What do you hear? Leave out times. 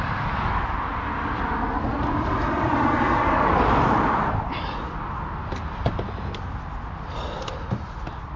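A road vehicle passing close by.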